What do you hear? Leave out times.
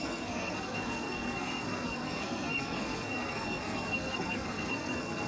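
Heidelberg Speedmaster CD 102 sheet-fed offset press running, a steady even machine drone with a constant high-pitched whine over it.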